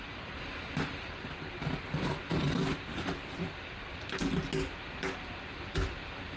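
Pocket knife slitting the packing tape along a cardboard box: short scraping cuts, with a few sharp clicks and taps of the blade and box, one about a second in and three more in the last few seconds.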